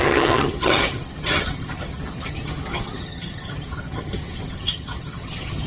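Egg noodles being slurped: one long, loud slurp lasting about a second, two shorter slurps just after, then softer wet chewing and mouth clicks.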